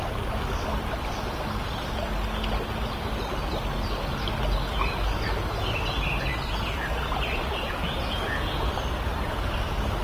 Beethovenstraße, Lauda-Königshofen, Deutschland - Unterbalbach, under the bike-path-bridge on river Tauber.
Around Noon on a hot day in a shady spot by the river Tauber. Recorded with an Olympus LS 12 Recorder using the built-in microphones .Recorder was placed underneath the bike-path-bridge. The soft murmur of the river can be heard and numerous birds singing and calling. Bicycles and small motorbikes passing over the bridge. Bikers talking. A local train passing by on the railway next to the river. In the end a person with a dog appears to cool down in the shallow water.